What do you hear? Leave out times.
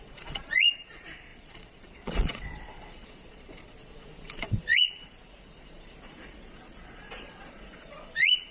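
Small caged songbird.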